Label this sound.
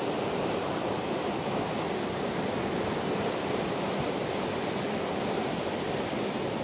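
wind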